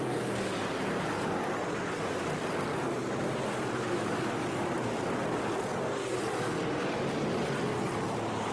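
A pack of IMCA stock cars' V8 engines running hard around a dirt oval, their pitch rising and falling as the cars go through the turns.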